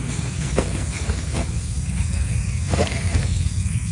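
Rust-Oleum spray paint can hissing steadily as black gloss paint is sprayed, with a couple of faint knocks, the clearest about three seconds in.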